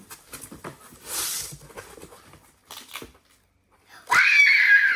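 Soft knocks and rustling of a cardboard box being opened, then about four seconds in a young girl's loud, high-pitched squeal lasting about a second.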